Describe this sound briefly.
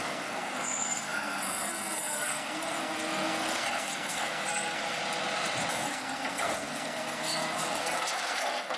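Volvo side-loader garbage truck's diesel engine running while its lifting arm empties a kerbside bin.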